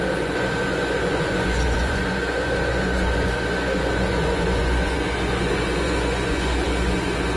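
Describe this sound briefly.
Agmac colloid-mill nut-butter emulsifier running steadily, its electric motor humming as it grinds toasted hulled sesame into paste.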